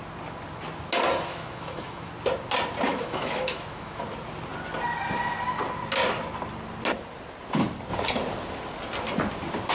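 Irregular metallic knocks and clanks from feet and hands on the rungs of an aluminium extension ladder as a person climbs it onto a roof, with the loudest strikes about half a second in, past the middle, and near the end.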